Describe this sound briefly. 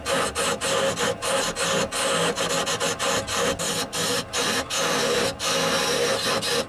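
A lathe gouge cutting a spinning blank of unha-de-boi wood cast with resin: a steady scraping hiss that stops and starts many times in brief gaps.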